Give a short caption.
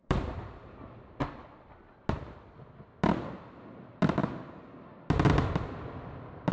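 Aerial firework shells bursting in a night display, loud booms each trailing off in a long fading echo.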